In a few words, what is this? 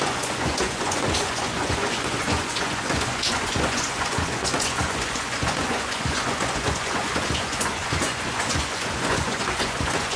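noise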